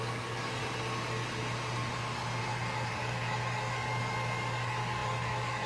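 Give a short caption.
Kenwood stand mixer running at one steady speed, a whirring hiss with a steady whine over it, as it beats choux pastry dough.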